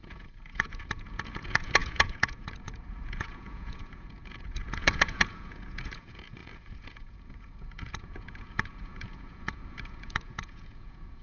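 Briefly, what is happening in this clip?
Wind buffeting a camera hung from a kite line, with many sharp clicks and rattles from its suspension rig.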